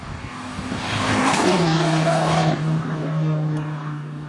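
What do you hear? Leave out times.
Ford Focus ST's turbocharged 2.5-litre five-cylinder accelerating hard toward the listener.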